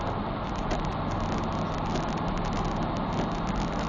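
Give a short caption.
A car's engine and road noise heard from inside the cabin while driving through floodwater, loud throughout with a constant crackle.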